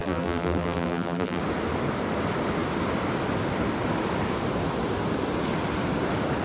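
Fast-flowing river water rushing steadily, an even, unbroken wash of current.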